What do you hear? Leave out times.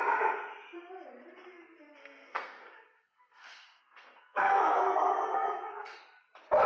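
A dog barking over and over in a shelter kennel: about a dozen loud, drawn-out barks with short pauses between them, each trailing off in the room's echo.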